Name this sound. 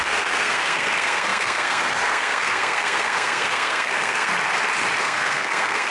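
applause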